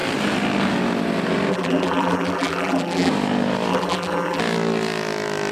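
Several go-kart engines running together, their overlapping notes rising and falling as the karts accelerate and lift around the track.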